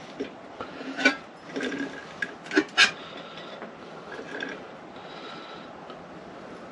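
A metal coffee percolator and thermos being handled: a few sharp clinks and clatters, the loudest about a second in and about two and a half seconds in, over a faint steady hiss.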